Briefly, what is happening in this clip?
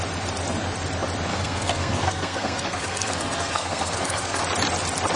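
Rain from a thunderstorm, with many drops ticking sharply against a nearby surface over a steady low hum.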